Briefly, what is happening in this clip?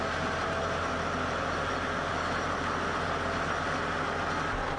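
Caterpillar 988H wheel loader's C18 diesel engine running at a steady idle.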